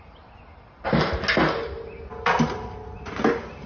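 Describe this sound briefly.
Metal clanks from the steel rotisserie spit and its fittings.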